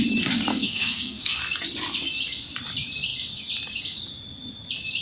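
A high, steadily repeating call from a forest animal, stepping back and forth between a higher and a lower note about three times a second, over faint rustling of footsteps on dry bamboo litter.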